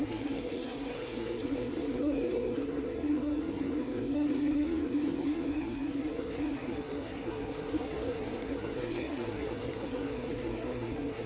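Berlin U-Bahn class H train running on the U8, heard from inside the car: a steady rumble of wheels on rail under a traction-motor hum that holds one pitch, the train cruising at a steady speed. The rumble grows a little louder about a second in.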